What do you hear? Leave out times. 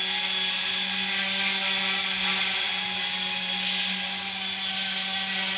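Small scale RC helicopter in flight, hovering with a steady rotor buzz and a high motor whine.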